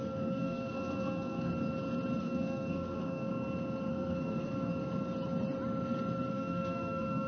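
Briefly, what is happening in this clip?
Airbus A320 cabin while taxiing: a faint, steady low rumble with a thin whine of several steady tones from the engines at idle.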